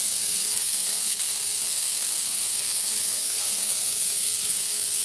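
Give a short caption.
Pastry spray gun hissing steadily as it sprays a fine mist of melted white chocolate and cocoa butter.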